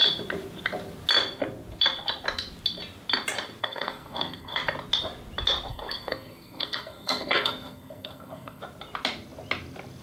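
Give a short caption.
Irregular metallic clicks and clinks, some ringing briefly, as a steel drive pulley and its fittings are handled and worked onto the engine's crankshaft.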